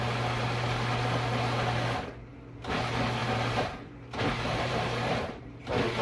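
Cuisinart food processor motor pulsed on and off, blending roasted tomatoes and peppers with stock into soup while working through the chunks: one run of nearly three seconds, then two shorter pulses of about a second each.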